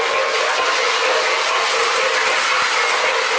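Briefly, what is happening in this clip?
O-gauge toy train cars rolling past on three-rail metal track: a steady rumble and whir of metal wheels and running motors.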